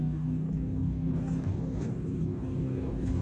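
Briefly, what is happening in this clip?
Evinrude outboard motor running steadily.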